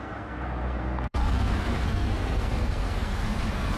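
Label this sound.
truck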